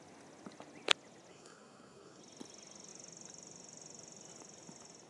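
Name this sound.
insect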